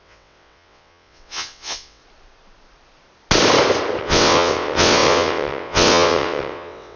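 Four shotgun shots fired in quick succession, under a second apart, each sharp report ringing out in echo after it. They are preceded by two short snaps about one and a half seconds in.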